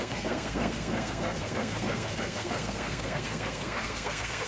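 High-pressure washer lance spraying water against a tanker trailer's steel body and chassis: a steady hiss with a low hum underneath.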